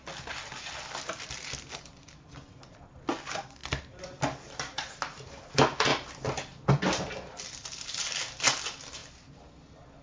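Trading-card pack wrappers crinkling and tearing as hockey card packs are handled and opened, with scattered sharp clicks and taps of packs on a glass counter, the loudest about six and seven seconds in.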